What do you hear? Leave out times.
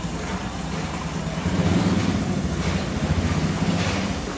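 Liquid nitrogen pouring from a dewar's screw-on withdrawal head into a stainless steel container.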